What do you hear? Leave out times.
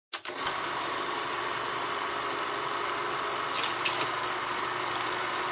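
Film projector running: a steady mechanical whirr with a hiss and scattered clicks and crackles.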